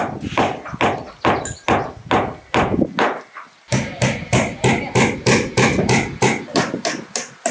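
Hand hammer striking repeatedly on a wooden roof, a sharp knock with a short ring on each blow. It goes at about two blows a second, breaks off briefly near the middle, then picks up faster at about four blows a second.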